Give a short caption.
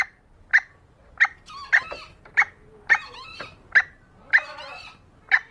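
Red junglefowl hen clucking.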